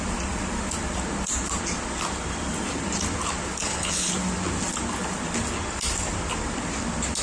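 Close-up eating sounds: chewing mouthfuls of pork curry and rice while fingers mix rice and curry on the plate, with a few short sharp clicks, the loudest about a second in and about five and a half seconds in. A steady low hum runs underneath.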